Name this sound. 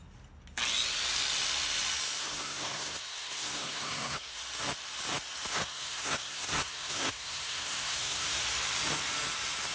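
angle grinder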